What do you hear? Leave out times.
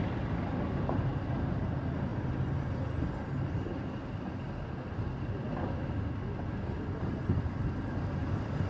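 City street traffic ambience fading in from silence: a steady hum of vehicles.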